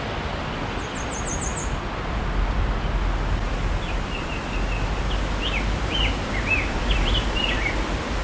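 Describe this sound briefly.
Songbirds calling over a steady outdoor hiss.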